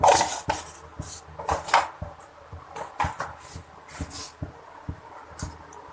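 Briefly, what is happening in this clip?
Cumin seeds crackling in hot oil in a kadhai as they temper: faint, irregular small pops and clicks.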